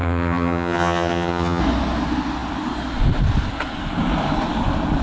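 A small truck passes on the bridge road, its tyre and engine noise swelling about a second in and then fading as it drives away. Wind buffets the microphone with low gusts throughout.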